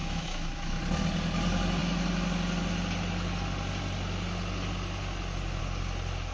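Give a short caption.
JCB backhoe loader's diesel engine running steadily while the machine works soil with its front bucket.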